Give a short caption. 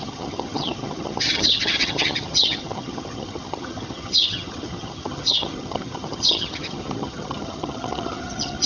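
Small birds chirping.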